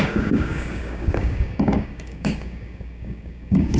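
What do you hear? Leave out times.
Scattered thuds and sharp plastic clicks from a central vacuum hose and its fittings being handled.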